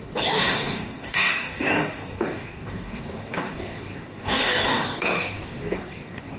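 Metal spoon and fork scraping and clinking on ceramic plates while scooping up food, with two longer scrapes and two sharp clinks, about a second in and again about five seconds in.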